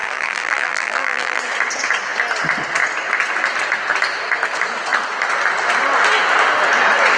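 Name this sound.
clapping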